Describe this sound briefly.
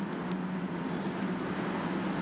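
BART train pulling into an underground station: a rumble of wheels on rail with a steady low hum, growing steadily louder as it approaches, with a few faint clicks.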